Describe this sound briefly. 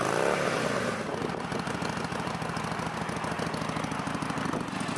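Harley-Davidson 883 Iron's air-cooled V-twin running through a Screaming Eagle exhaust, mostly idling.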